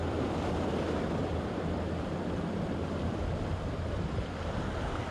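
Ocean surf washing and foaming around the rocks in a steady wash, with wind on the microphone adding a low rumble.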